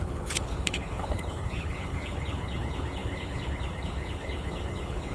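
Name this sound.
bird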